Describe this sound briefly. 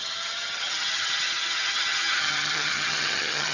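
A 12-volt cordless drill driving a black drywall screw into the plastic engine-bay panel.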